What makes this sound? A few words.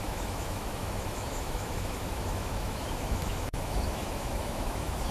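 outdoor ambience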